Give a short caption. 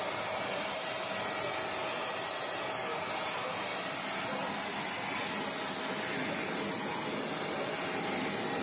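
Deerma DX118C vacuum cleaner running steadily in handheld mode, drawing air through its narrow nozzle: an even rush of air with a faint steady whine in it.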